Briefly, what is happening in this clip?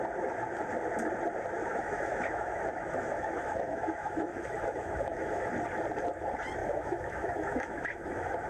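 Muffled underwater sound of a swimming pool, heard through a camera lying on the pool floor: a steady rushing hiss with faint scattered clicks and knocks.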